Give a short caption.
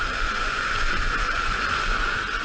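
Whitewater rapids rushing and splashing around a kayak, with waves breaking over the bow and paddle strokes in the water. The sound surges unevenly.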